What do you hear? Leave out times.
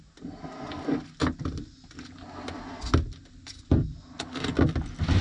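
Irregular knocks, taps and scuffs against the fiberglass and wood of a boat hull as a person shifts and handles a plastic cup in a cramped compartment.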